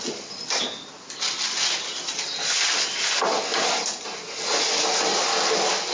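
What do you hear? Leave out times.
Scraping and clattering of wooden boards and strips being handled in a stack.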